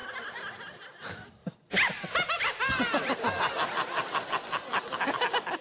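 Audience laughter that breaks out suddenly about one and a half seconds in and keeps going, many voices laughing together.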